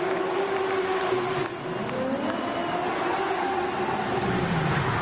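Racing sidecar engines running at low speed, several at once, with their pitch rising and falling as the throttles are worked. Near the end one outfit's engine swoops down and back up as it passes close by.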